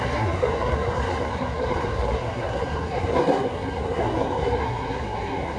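E217-series electric train running, heard from inside the front car: the traction motor whine, several tones together, glides slowly down in pitch as the train slows, over a steady low rail rumble. A short clatter from the wheels comes near the middle.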